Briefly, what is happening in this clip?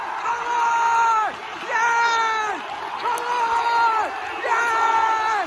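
Football fans shouting as their team attacks.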